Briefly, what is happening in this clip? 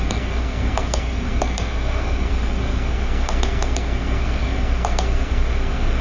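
Computer mouse buttons clicking: about sixteen short, sharp clicks, mostly in quick pairs, over a faint low hum.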